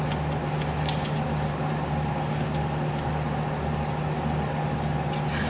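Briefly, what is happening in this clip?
Steady low mechanical hum of a running machine with a slight pulsing throb, and a few faint light clicks of the brake caliper bolts being threaded in by hand.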